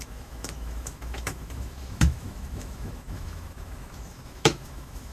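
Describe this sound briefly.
Masking tape being handled on a workbench: a few light knocks and taps.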